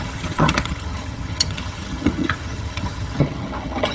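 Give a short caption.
Hands handling electrical cords and plugs on a workbench: scattered light clicks and knocks.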